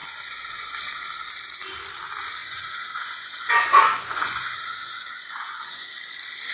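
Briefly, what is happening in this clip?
Sliced bitter gourd and potato sizzling in hot mustard oil in a kadhai, stirred now and then with a long-handled spatula.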